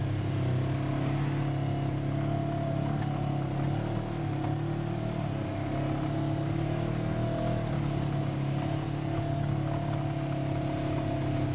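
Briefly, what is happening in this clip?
Side-by-side UTV's engine running steadily while driving, heard from on board.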